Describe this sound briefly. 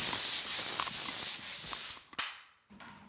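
Sandpaper sanding dried joint compound on a drywall corner bead to knock down rough spots and ridges.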